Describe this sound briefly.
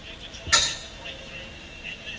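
Iveco Stralis cab: scattered clicks and knocks.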